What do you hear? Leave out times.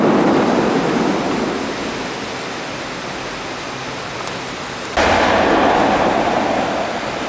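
Homemade aerial firework shells going off.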